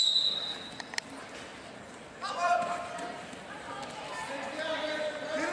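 Referee's whistle: one steady, shrill blast of about a second that restarts the wrestling from the referee's position. Men's voices then shout from the stands and corners, loudest about two and a half seconds in and again near the end.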